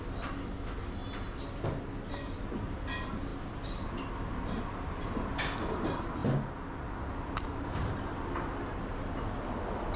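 Background noise of a small busy restaurant: a steady low rumble with scattered sharp clinks and knocks, like dishes and utensils, and one heavier knock about six and a half seconds in.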